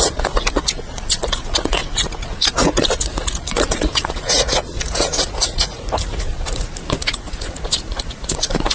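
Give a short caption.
Chewing and biting into a whole sauced fish, a dense, irregular run of crunchy clicks and wet smacks.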